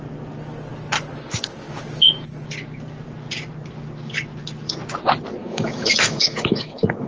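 Scattered small clicks and rustles, thickest about six seconds in, with one brief high tone a little over two seconds in.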